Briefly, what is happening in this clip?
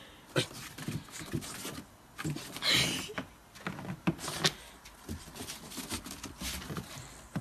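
French bulldog sniffing and snuffling with its nose down in fresh snow, in short scattered bursts with small clicks in between.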